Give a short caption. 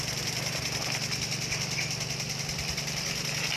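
A small engine or motor running steadily with a low, even hum and a faint hiss above it.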